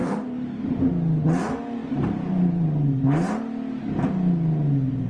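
Nissan 370Z Nismo's 3.7-litre V6, running with its muffler removed, blipped three times. Each rev climbs quickly and falls back toward idle, with a raspy exhaust note.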